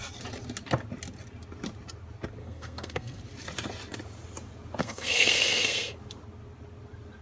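A hand moving items about on a refrigerator shelf: a run of light knocks, clicks and rattles, with a louder burst of noise lasting about a second just past the middle.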